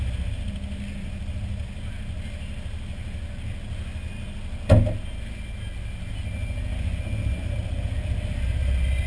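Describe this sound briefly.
Can-Am Spyder engine running at idle and low speed.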